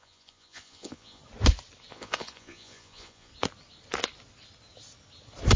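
About half a dozen irregular sharp knocks or strikes, two of them much louder than the rest and about four seconds apart.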